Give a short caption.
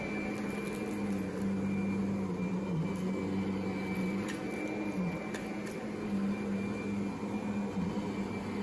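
Kirby Sentria upright vacuum running steadily as its power nozzle is pushed over carpet: a constant motor hum with a thin high whine over the rush of air and brush roll.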